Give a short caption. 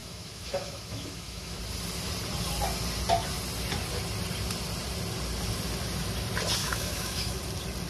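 Onion-based liquid bubbling and sizzling in an aluminium pressure cooker pot as a silicone spatula stirs it, with a steady hiss throughout. A few sharp knocks of the spatula against the pot.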